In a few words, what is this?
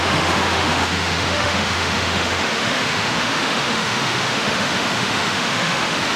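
stream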